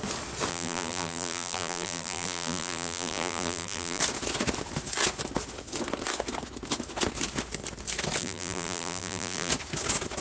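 Packaging crinkling and tearing as a parcel is opened by hand: irregular rustling, with the loudest rips about two seconds in and again near the end.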